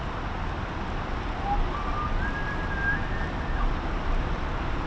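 Distant bull elk bugling once: a thin whistle that rises in steps and is held high for about two seconds before breaking off, over a steady hiss and low rumble.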